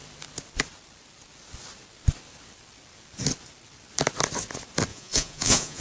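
Fingertips tapping on a tablet's touchscreen while typing, faint and uneven, with a few louder short scrapes or rustles in the second half.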